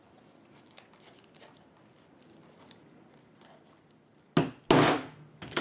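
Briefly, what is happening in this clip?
Hands fitting hardware to leather holster straps on a workbench: light leather rustling and scattered small clicks of metal screw posts and tools.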